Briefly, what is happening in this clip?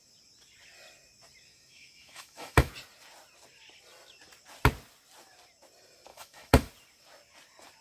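Roundhouse kicks hitting a padded kick target strapped to a tree trunk.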